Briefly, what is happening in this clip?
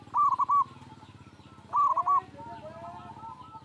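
Zebra dove (perkutut) singing over and over.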